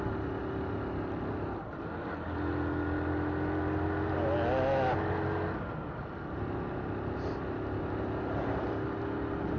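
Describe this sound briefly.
Motorcycle engine running under way, heard from the rider's position.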